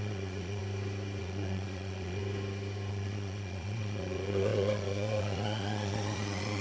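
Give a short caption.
Servis-built Electra Microelectronic 900 6950E washing machine with a steady low hum of its drain pump.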